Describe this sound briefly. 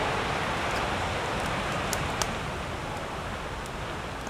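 Small waves of a calm sea breaking and washing up a sandy beach: a steady hiss of surf that slowly fades.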